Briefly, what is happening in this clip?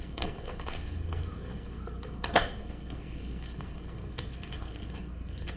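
A few light clicks and rustles of trading-card packs and cards being handled, over a steady low hum and a faint high whine.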